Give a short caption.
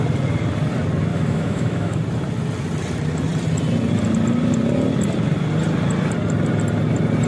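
Town street traffic heard from a moving vehicle: a steady low engine drone with motorcycles and road noise around it.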